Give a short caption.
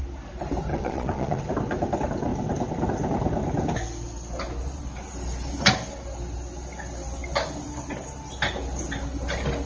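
Sharp metal clanks as steel loading ramps are set on a tow truck's flatbed.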